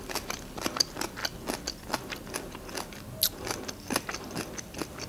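Close-miked chewing of soft food, heard as many small irregular wet mouth clicks and smacks, with a light scrape of a fork on the plate.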